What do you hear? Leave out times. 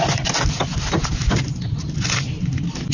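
Aerosol spray paint can hissing.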